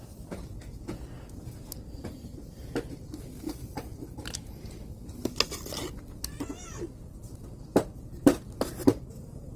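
Store background: a steady low hum with scattered small clicks, a brief high squeaky rising-and-falling sound about six and a half seconds in, and three sharp knocks near the end.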